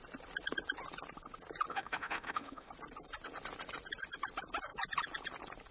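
Bat chattering: a rapid stream of short, high-pitched clicks and squeaks that stops shortly before the end.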